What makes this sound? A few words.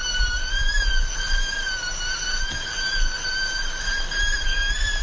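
whistle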